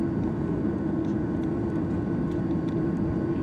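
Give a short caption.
Steady cabin drone of a Boeing 737-800 taxiing, its two CFM56-7 turbofans running at taxi power. A constant rumble carries a couple of thin steady whine tones above it.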